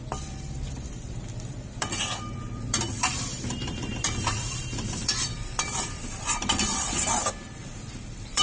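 Metal spatula stirring and scraping marinated chicken pieces around a metal pan, with sharp clinks against the pan that ring briefly, loudest about four and a half seconds in and near the end. A faint sizzle of the chicken frying in onion and chili paste runs underneath.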